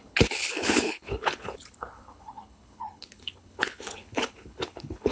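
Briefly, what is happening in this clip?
Close-miked eating sounds.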